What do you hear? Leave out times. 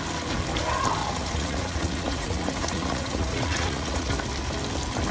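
Pork in salsa verde sizzling and simmering in a frying pan on the stove: a steady, even hiss.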